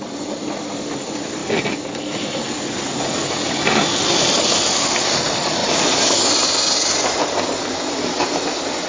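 Model railway train running past on the track: the motor's hum and the rumble of wheels on rails grow louder, peak as the coaches pass close by, then ease off. There are a couple of sharp clicks along the way.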